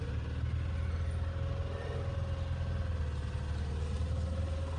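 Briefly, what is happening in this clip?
Boat motor running steadily: a continuous low drone with a slightly wavering tone above it.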